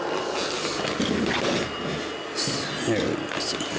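Robot vacuum running on a rug: a faint, steady high whine over a low hiss.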